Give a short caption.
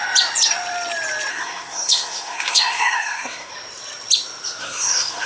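Wild birds chirping and singing.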